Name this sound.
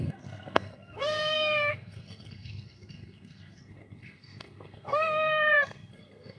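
kitten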